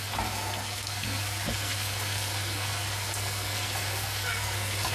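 Ghee melting in a nonstick frying pan on a gas hob: a soft, steady hiss with a few faint ticks of the spoon and a low hum underneath.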